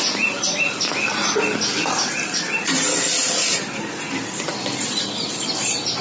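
Carrot juice and sugar syrup boiling thick in a pan, its bubbles popping in a quick run of short, high chirp-like pops, with a louder stir of the spoon about halfway through.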